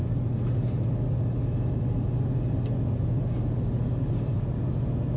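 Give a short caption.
Goodman gas furnace running with its front panel off: a loud, steady motor hum, with a few faint small ticks from handling the wiring.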